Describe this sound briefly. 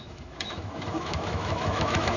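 Electric sewing machine stitching a seam in three runs, each speeding up from a slow start to a steady hum. Short pauses with small clicks fall between the runs.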